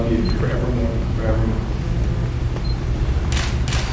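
Camera shutter clicking twice in quick succession near the end, after quiet speech in the first second or so.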